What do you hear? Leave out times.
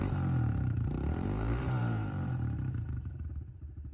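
Honda CRF110F's small single-cylinder four-stroke engine running on its stock exhaust: a steady idle.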